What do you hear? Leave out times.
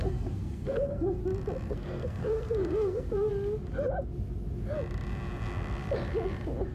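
A child whimpering and crying softly in broken, wavering phrases whose pitch slides up and down, over a low steady drone.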